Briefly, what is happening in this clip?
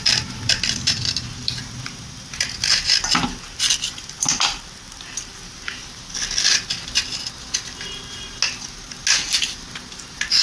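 Wet slate pencils and slate bars handled and rubbed by hand, clicking and scraping against each other in many irregular sharp clicks.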